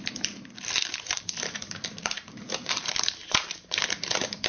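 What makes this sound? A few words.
foil wrapper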